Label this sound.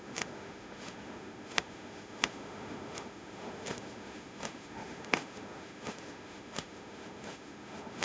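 ice anchor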